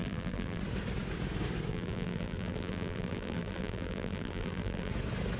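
Wright R-3350 Turbo-Compound 18-cylinder radial engines of a DC-7B: one engine running steadily at idle while the next is turned over on its starter, propeller spinning before it fires. A loud, even, low engine sound throughout.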